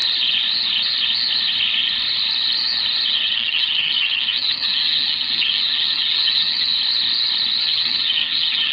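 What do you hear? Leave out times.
Radio noise from a Stryker 10-meter transceiver's speaker: a steady, high-pitched squealing hiss that wavers throughout. It is an odd signal drifting across the 11-meter band, the kind most people would class as atmospheric noise.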